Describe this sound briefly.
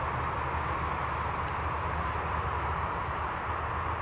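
Steady rushing outdoor background noise with a low hum under it, and a few faint, short, high bird chirps, each falling in pitch, scattered through it.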